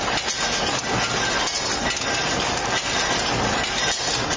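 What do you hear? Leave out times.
Bolt-making machinery in a fastener factory running, with a dense, continuous clatter of rapid metallic knocks.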